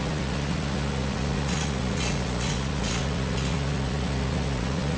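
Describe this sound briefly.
Ford GPW's four-cylinder flathead engine idling steadily.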